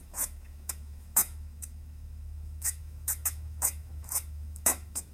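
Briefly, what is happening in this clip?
Person slurping noodles off a fork and chewing.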